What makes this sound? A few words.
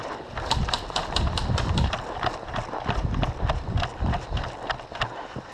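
footsteps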